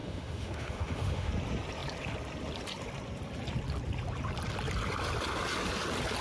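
Small sea waves washing and splashing over seaweed-covered shoreline rocks, the splashing getting louder about halfway through.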